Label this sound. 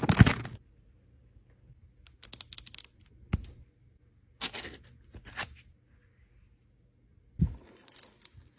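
plastic packaging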